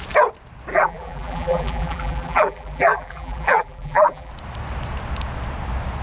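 A black Labrador barking, seven short barks in quick, uneven succession that stop a little over three and a half seconds in.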